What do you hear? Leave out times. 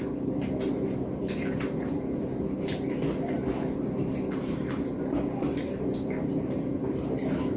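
Close-miked eating of rice and curry by hand: wet chewing, lip smacks and squelches from mouth and fingers, heard as many short sharp clicks scattered throughout, over a steady low hum.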